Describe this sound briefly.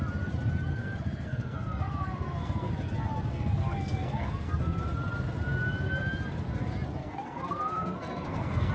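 A siren wailing.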